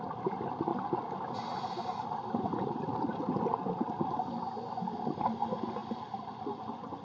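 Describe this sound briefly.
Scuba diver breathing through a regulator underwater.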